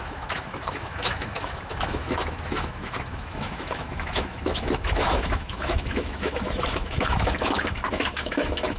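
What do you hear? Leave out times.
American Guinea Hog cross pigs eating wet grain mash from feed tubs: an irregular, continuous run of wet chomping, smacking and slurping clicks.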